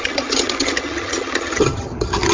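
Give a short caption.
Leafy greens and cucumber pieces being pushed by hand into a plastic blender cup: a crackly rustle of leaves with many light clicks and taps of fingers and produce against the plastic.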